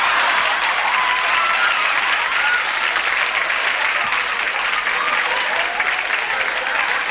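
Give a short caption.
A brief hush.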